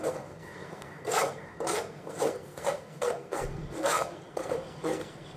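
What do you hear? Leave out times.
Grape-and-apple juice pulp being worked through a strainer.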